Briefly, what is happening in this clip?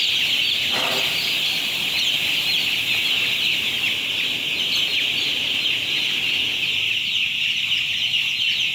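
A huge flock of six-day-old broiler chicks peeping continuously, thousands of short high calls overlapping into one steady chorus.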